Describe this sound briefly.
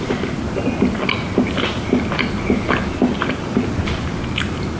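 Close-miked chewing and mouth sounds of a person eating soup and bread, many small wet clicks and smacks.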